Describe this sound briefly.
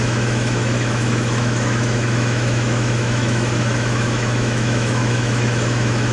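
Aquarium pump running steadily: a low hum under an even hiss of moving water.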